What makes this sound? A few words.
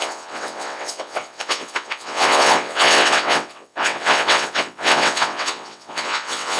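kibble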